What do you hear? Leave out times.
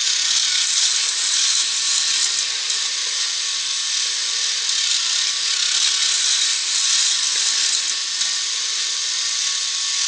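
Plastic K'nex ride mechanisms running: a continuous dense clicking and rattling of plastic gears and drive parts, with a faint steady whine underneath.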